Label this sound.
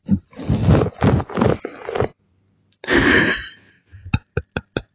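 person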